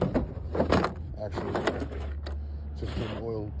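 Cardboard box being handled and set down on a ribbed plastic truck-bed liner: a string of scrapes and knocks over the first two seconds or so, then a steady low hum underneath.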